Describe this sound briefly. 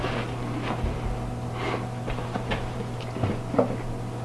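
Light clicks and knocks of a DJI Osmo extension arm and mini tripod being handled and adjusted.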